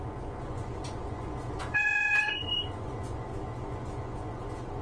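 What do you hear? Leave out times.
Diesel locomotive heard from the cab, its engine running steadily under way on the main line.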